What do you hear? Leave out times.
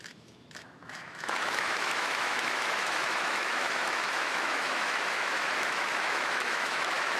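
A congregation applauding: a few scattered claps.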